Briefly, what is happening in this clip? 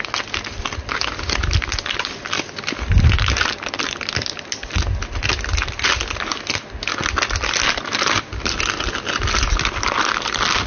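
A clear plastic packaging bag crinkling and rustling as hands unwrap a charging adapter and its cable.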